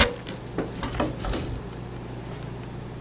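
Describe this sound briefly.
Knife cutting through the crispy crust of a square pizza on a wooden board.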